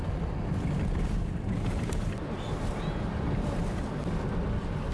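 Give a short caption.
Steady low rumble of road and wind noise heard from inside a car cruising along a highway.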